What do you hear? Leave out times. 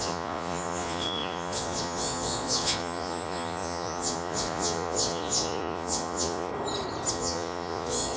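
Garden songbirds calling.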